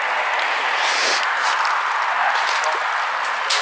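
Steady outdoor background hiss with a few faint ticks, and one sharp click near the end.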